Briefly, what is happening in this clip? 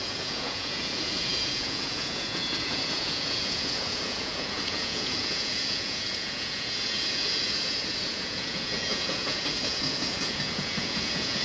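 Freight train of autorack cars rolling past at trackside: a steady rumble and clickety-clack of steel wheels over the rail joints, with a high steady squeal from the wheels throughout.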